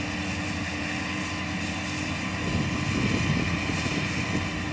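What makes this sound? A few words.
excavator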